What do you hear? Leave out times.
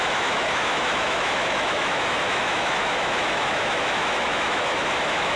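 70 mm electric ducted fan on an RC plane in flight, heard through the onboard camera's microphone together with rushing air: a loud, steady rush of noise with a faint whine that wavers slightly in pitch.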